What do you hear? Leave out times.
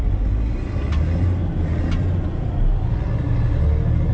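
Caterpillar 120K motor grader's diesel engine running steadily, heard from inside the cab.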